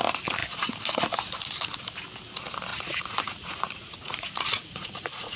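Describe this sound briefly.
Paper crinkling and crackling in irregular small clicks and rustles as a glued paper wall is pressed and smoothed by hand onto a cardboard carton.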